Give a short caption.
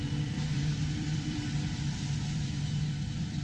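White 195 tractor's diesel engine running steadily as it pulls a Gehl 1260 forage harvester chopping corn silage.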